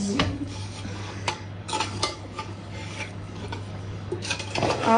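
A spoon scraping and turning rice in a pot, mixing the layers of biryani after its dum seal has been opened, with scattered clinks of metal against the pot.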